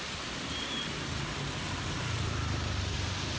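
Road traffic on a rain-soaked street: a steady hiss of rain and tyres on wet asphalt, with a vehicle engine growing louder from about halfway through as it comes past.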